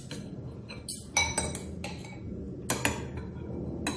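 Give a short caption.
Metal forks and spoons clinking and scraping against ceramic soup bowls as two people cut into beef meatballs in broth: a dozen or so sharp, irregular clinks.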